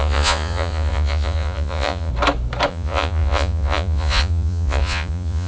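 Irregular sharp clicks and small rattles of a screwdriver and small screws as the last screws come out of a PlayStation 5's casing, with a steady low hum underneath.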